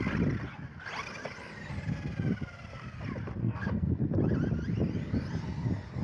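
Electric RC monster trucks driving over grass, their motors whining in pitch glides that rise and fall with the throttle, over a strong low rumble.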